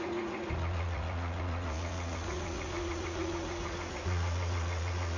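Motorcycle engine idling in first gear with the rear wheel and chain turning. From about one and a half seconds in comes the steady hiss of aerosol chain lube sprayed onto the moving chain.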